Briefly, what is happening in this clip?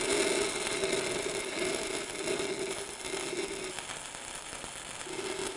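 Stick-welding (SMAW) arc of an E6010 electrode crackling steadily, with a low hum under it, during a root pass on 4-inch steel pipe at about 75 amps.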